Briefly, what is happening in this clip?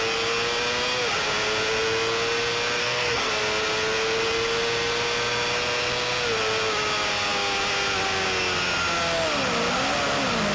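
Honda CBR600RR inline-four engine at racing revs on track, loud throughout with a rushing wind noise.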